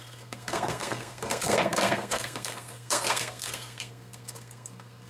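Clear plastic clamshell packaging crackling and clicking in three bursts as it is handled and pried open, the loudest burst just after two and a half seconds in.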